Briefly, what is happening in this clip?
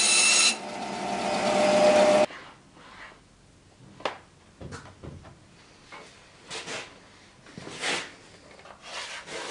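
Bandsaw cutting a wooden board.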